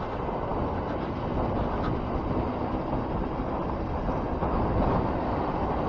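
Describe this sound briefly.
Honda Fireblade's inline-four engine running steadily at town speed, mixed with wind and road noise on the rider's microphone.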